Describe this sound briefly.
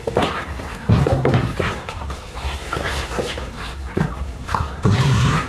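Two dogs play-fighting: irregular short bursts of dog noises and panting, with paws scuffling on the rug.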